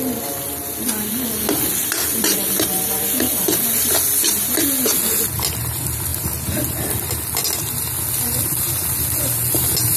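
Steel ladle stirring and scraping an onion-tomato masala frying in oil in a kadai, with a steady sizzle under it. The ladle clacks against the pan many times in quick succession in the first half, then the stirring goes on more evenly.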